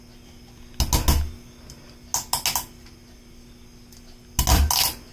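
Three short bursts of clicking and rattling, the first about half a second in and the others roughly a second and a half apart, the last the loudest. The first and last come with a dull knock, over a faint steady hum.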